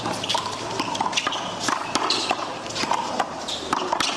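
A one-wall handball rally: many sharp smacks of the rubber ball struck by hand and rebounding off the concrete wall and court, with shoes squeaking and scuffing on the concrete.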